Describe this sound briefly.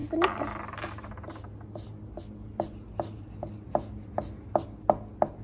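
Felt-tip markers scribbling on tissue paper laid on a table.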